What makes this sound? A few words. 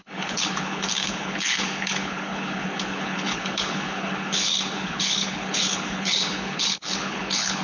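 ratchet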